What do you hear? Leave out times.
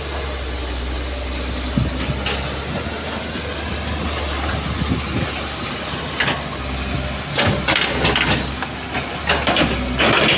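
Diesel engine of a Kobelco SK200 excavator running steadily under load as it digs and loads a dump truck.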